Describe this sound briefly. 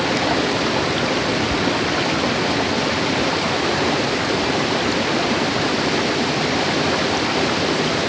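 Shallow stream running over rocks and stones, a steady rush of water.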